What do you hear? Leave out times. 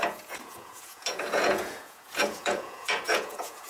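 Metal threads clicking and scraping as a replacement gas valve is turned by hand onto the boiler's threaded gas pipe, in a series of short irregular strokes.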